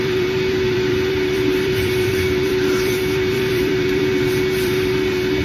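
Steady whir of an electric fan running on high, with a constant low hum.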